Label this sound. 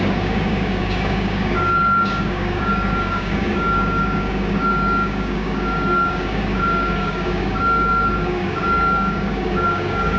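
reversing alarm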